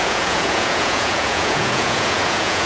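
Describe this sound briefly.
Several swimmers splashing through freestyle lengths, a steady wash of churning water that echoes round an indoor pool hall.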